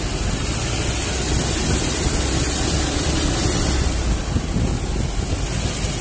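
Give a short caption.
A VW tour car on the move: steady engine and road rumble, with wind blowing across the microphone.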